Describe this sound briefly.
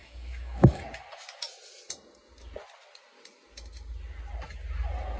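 Scattered soft clicks, knocks and rustles of handling close to the microphone.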